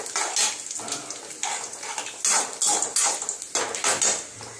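Metal ladle scraping and clinking against a metal kadai at irregular intervals while dried red chillies are stirred in hot oil, with a faint sizzle of frying underneath. The stirring keeps the chillies from burning.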